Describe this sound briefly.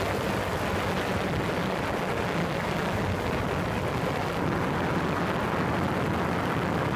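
Motorcycle engine running under way, with heavy wind rushing over the microphone.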